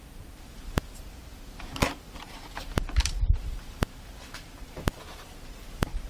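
Plastic toy figures and a cardboard package being handled on a tabletop, with rustling and a few light knocks about two and three seconds in. A faint, regular tick sounds about once a second throughout.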